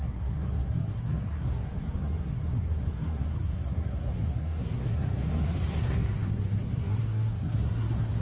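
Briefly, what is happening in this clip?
Police cars passing slowly and close by, their engines and tyres giving a steady low rumble that swells as each car goes past.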